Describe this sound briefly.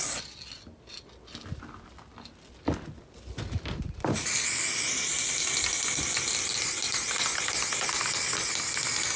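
Aerosol spray paint can hissing as it sprays onto a wall.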